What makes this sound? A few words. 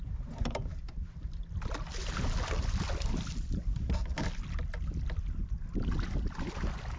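fish splash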